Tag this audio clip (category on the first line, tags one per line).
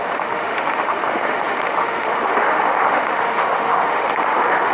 Soundscapes > Nature
hydrophone
submerged
underwater
bubbles
moss
bubbling
bog